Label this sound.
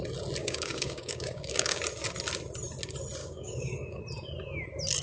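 drink can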